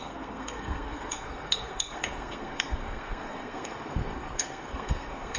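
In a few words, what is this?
baby, phone handling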